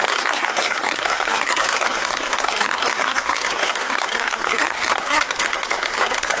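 Audience applauding: dense, even clapping from a roomful of people, holding steady throughout.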